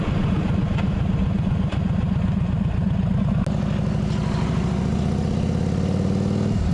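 Motorcycle engine running steadily at low revs with a rapid low firing pulse. Its note climbs a little over the last few seconds.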